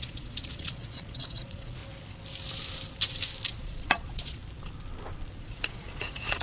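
Thick steak searing over very hot coals: sizzling with scattered crackles and pops, and a louder hiss about two and a half seconds in.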